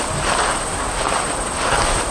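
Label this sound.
footsteps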